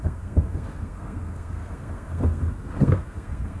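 Low steady background rumble on the microphone, with a few faint soft knocks.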